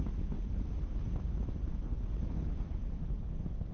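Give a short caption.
Steady low rumble of wind noise on the microphone, with no clear tone or rhythm in it.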